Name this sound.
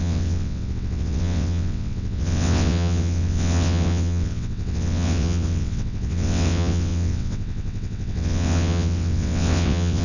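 motorcycle exhaust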